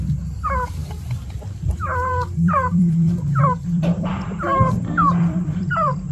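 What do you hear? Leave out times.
Young pets crying.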